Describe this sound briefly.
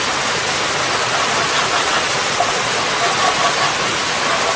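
A steady rushing hiss throughout, with a few light scrapes of a blade on green bamboo.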